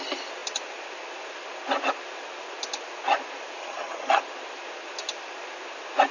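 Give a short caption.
Computer mouse clicking at irregular intervals, single clicks and quick double clicks, over a quiet background.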